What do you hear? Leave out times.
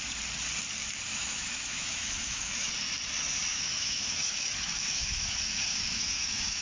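Many vertical jets of an outdoor fountain splashing down into stone basins.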